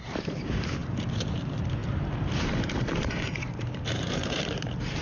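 Motorcycle engine idling steadily, with rustling and a few knocks from handling nearby.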